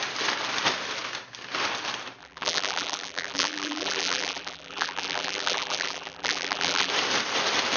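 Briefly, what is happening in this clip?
Plastic crinkling and rustling as clothes in clear plastic bags are pushed into a large black poly mailer.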